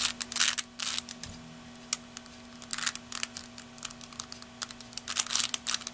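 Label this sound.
twisty puzzle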